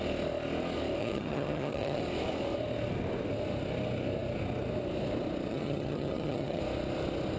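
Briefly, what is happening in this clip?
Honda XR400 dirt bike's single-cylinder four-stroke engine running at speed on a trail ride, its note rising and falling with the throttle.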